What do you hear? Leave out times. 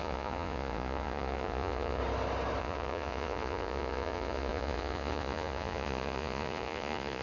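Heavy tipper trucks driving past close by with their engines running.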